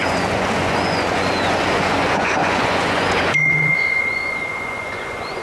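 Wind and gentle surf hiss on an open beach, with faint short chirps about once a second. A little over halfway through, this background cuts off abruptly and a single steady high pure tone, like a beep, holds in its place over a quieter background.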